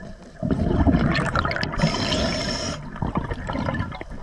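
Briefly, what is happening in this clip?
A scuba diver breathing through an Atomic regulator.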